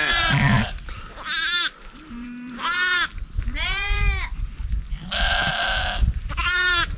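Sheep bleating in a series of about six calls, each with an arching rise and fall in pitch. The first call is the longest and loudest. A brief low call comes about two seconds in.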